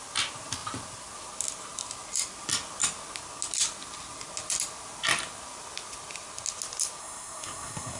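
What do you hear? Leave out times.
Plastic K'nex rods and connectors clicking and snapping as they are handled and pressed together.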